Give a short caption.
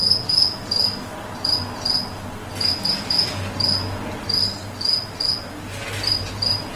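A cricket chirping.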